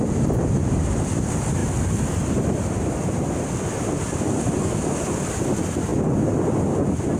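Small surf waves breaking and washing up a sandy beach, with wind blowing across the microphone as a steady low rumble.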